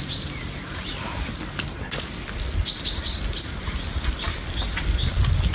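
Water spraying from a garden hose spray nozzle onto the grass, a steady hiss. Runs of three or four short high chirps come four times.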